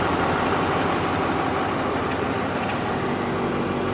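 Chevrolet LMM Duramax 6.6-litre V8 turbodiesel idling steadily, heard from inside the truck's cab.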